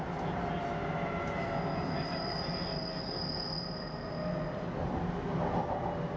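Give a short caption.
Hokuetsu Express electric train heard from inside the car, running on a curve: steady rumble of wheels on rail, with a high wheel squeal that comes and goes.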